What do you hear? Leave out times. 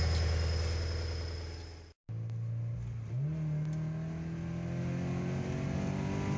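2013 Scion FR-S's 2.0-litre flat-four boxer engine, heard through a newly fitted PTUNING DS-325 stainless-steel exhaust, starting for the first time: brief cranking.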